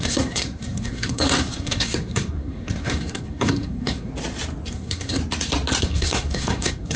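A deck of tarot cards being shuffled and handled: a run of quick, irregular card flicks and taps, busier near the start and again near the end.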